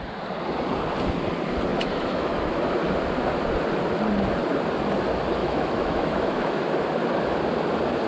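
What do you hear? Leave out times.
Oak Creek running over its rocky bed: a steady rush of flowing creek water close to the microphone.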